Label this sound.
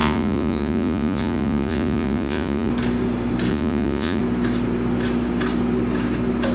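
frying pan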